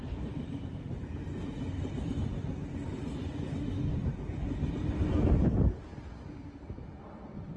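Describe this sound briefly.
Heritage train hauled by steam locomotive 3265 with diesel 4501 passing through at speed.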